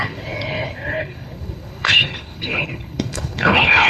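A single sharp crack of a bat hitting a pitched baseball about two seconds in, followed by spectators' voices rising into shouts near the end.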